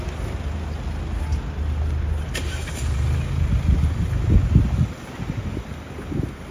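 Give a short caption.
Wind buffeting the microphone in irregular gusts over city street traffic.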